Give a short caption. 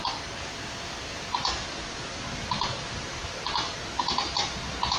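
Computer mouse clicking.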